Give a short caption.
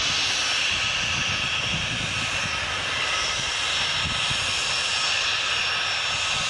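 Jet engines whining steadily: a Boeing 737-800's CFM56 turbofans running.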